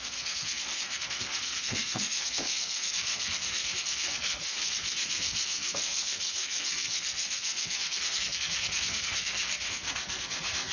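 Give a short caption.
Hand sanding the side table's surfaces with a sanding block: a steady rasping scrub of sandpaper on the panel.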